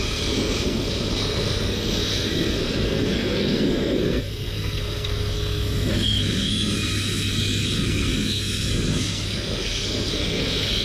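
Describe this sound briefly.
Electric air-moving machine running steadily, with a constant motor hum and a loud rush of air through a ribbed hose.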